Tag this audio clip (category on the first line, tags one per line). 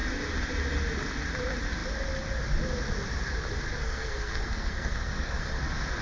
Soundscapes > Nature
sound-installation
Dendrophone
alice-holt-forest
field-recording
phenological-recording
nature
data-to-sound
soundscape
weather-data
raspberry-pi
artistic-intervention
modified-soundscape
natural-soundscape